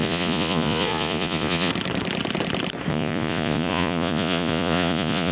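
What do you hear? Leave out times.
Paintball markers firing in rapid, overlapping streams during a tournament point.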